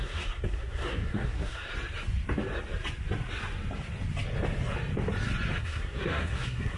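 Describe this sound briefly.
A man breathing hard as he moves stooped through a low, narrow tunnel, with irregular scuffing and rustling of his steps and clothing close to the microphone over a steady low rumble.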